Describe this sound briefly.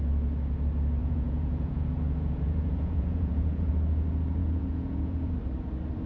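Volvo B9SALE articulated bus's diesel engine and ZF Ecomat automatic gearbox heard from inside the passenger cabin while the bus is under way: a steady, deep drone with a few whining tones.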